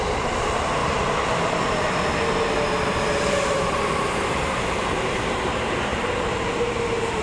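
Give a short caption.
Seibu 20000-series electric train pulling into the station and slowing: the inverter-driven traction motors' whine falls steadily in pitch, over the rumble of the wheels on the rails.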